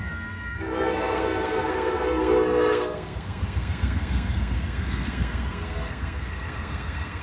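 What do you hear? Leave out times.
Amtrak passenger train passing a grade crossing. The crossing signal bell rings steadily.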